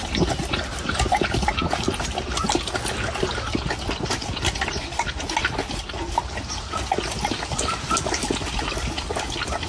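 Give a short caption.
Pit bull lapping water: a long run of quick, irregular clicks.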